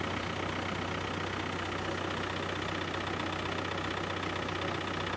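A vehicle engine idling steadily, a constant low drone with no change in pitch or level.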